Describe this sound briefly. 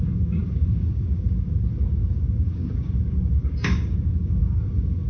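Low, steady room rumble and hum in a quiet audience hall.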